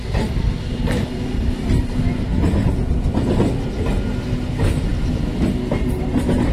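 Indian Railways electric multiple unit (EMU) local train passing close by, its wheels clacking over the rail joints about once every second or less. A steady hum comes in about one and a half seconds in.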